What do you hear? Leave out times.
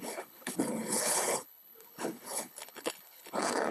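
Needle and embroidery thread pulled through fabric held taut in a wooden embroidery hoop.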